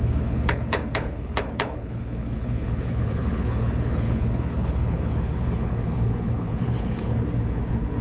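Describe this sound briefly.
Metal hand tools clinking and clanking in a metal cantilever toolbox as they are rummaged through.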